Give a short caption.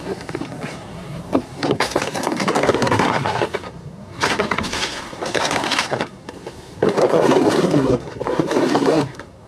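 Irregular scraping and crunching of snow close to the microphone, in uneven bursts with a few short pauses, as snow on a deck railing is pushed and knocked about.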